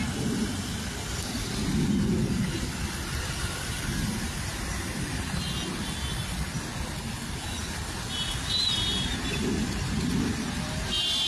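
Steady low rumble of road traffic passing on a bridge, with wind on the microphone, swelling and easing every few seconds. Short high-pitched tones break in about five and a half and eight and a half seconds in, and again near the end.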